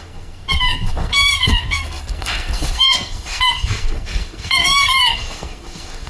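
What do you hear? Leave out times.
A dog chewing a squeaky toy: rapid runs of short, high-pitched squeaks in four bursts.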